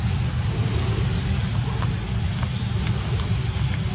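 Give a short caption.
Steady high-pitched drone of insects over a low background rumble.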